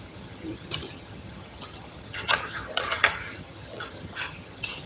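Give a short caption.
Lego plastic pieces being handled and pressed together by hand.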